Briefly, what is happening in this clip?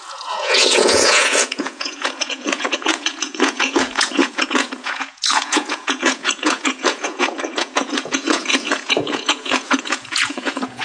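Close-miked eating sounds.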